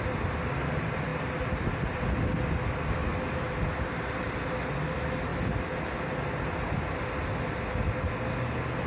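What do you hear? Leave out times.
Steady road traffic noise with a constant mid-pitched hum and a low engine drone that comes and goes.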